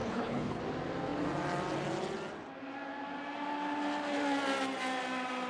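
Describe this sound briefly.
Historic racing cars going past at speed, engines revving up through the gears and falling away as they pass, one after another.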